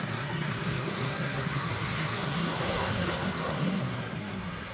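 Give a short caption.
Engine of a timber-laden truck running faintly and steadily as it approaches.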